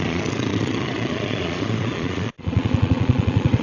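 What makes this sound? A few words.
motorcycle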